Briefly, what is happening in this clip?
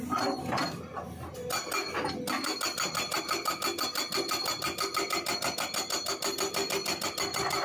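SHS 81 hydraulic breaker on an excavator hammering rock with rapid repeated chisel blows.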